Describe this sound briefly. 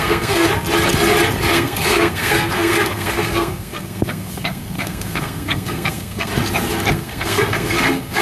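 Chukar partridges calling.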